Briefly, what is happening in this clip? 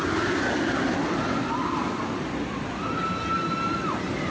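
Incredible Hulk steel roller coaster train running along the track with a steady rumble, its riders screaming over it again and again in drawn-out, wavering screams.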